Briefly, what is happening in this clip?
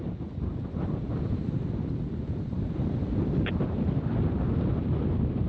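Wind buffeting an outdoor microphone.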